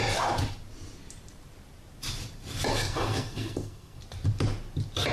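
Kitchen knife slicing through a raw, unpeeled potato, each cut ending in a knock on a wooden chopping board; about half a dozen cuts at uneven intervals.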